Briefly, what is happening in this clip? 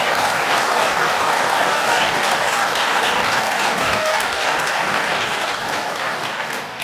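Audience applauding.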